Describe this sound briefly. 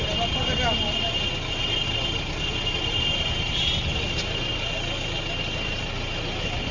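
An SUV's engine and road noise heard from inside the moving cabin. After a brief cut, a jeep-type SUV drives off outside.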